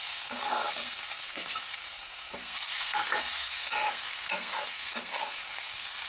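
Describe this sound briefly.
Sliced bitter gourd and onions sizzling in oil in a kadai over low heat, with a steady hiss, while a metal spatula scrapes and clacks against the pan as the vegetables are stirred.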